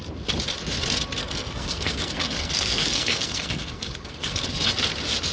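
Outdoor street ambience of many people walking along a road, with scattered pattering and rattling and vehicle noise in the background; a steady low hum comes in near the end.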